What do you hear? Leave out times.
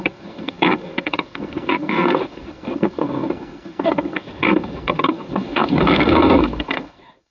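Dry leaves and gravel crunching and rustling in irregular clusters as boots and tyres shuffle over a leaf-strewn dirt track.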